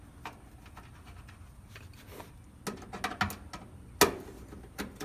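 Small clicks and scrapes of a quarter-inch hex nut driver tightening the screw that holds a new fuse to a Kenmore dryer's sheet-metal housing, with a sharper click about four seconds in.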